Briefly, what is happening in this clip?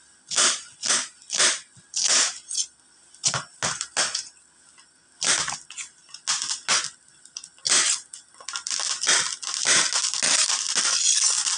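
Oil heating in a wok over a gas flame.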